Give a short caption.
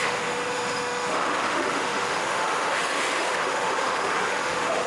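Automatic vertical form-fill-seal snack packing machine with its bucket conveyor running: a steady mechanical whirr and clatter.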